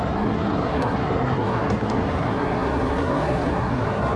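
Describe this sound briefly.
Passenger train cars rolling along the track just below, a steady, even running noise of wheels on rail.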